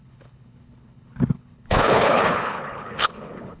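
A single shot from a 12-gauge Benelli Super Nova pump-action shotgun with a 28-inch barrel, firing 00 buckshot: one sharp report about two seconds in, its echo dying away over a second or so. A short click follows about a second later.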